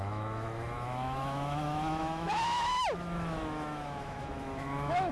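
Racing go-kart engine pulling away under gentle throttle, its pitch climbing steadily for about three seconds, then dropping sharply and running on at a steadier note. Voices join in near the end.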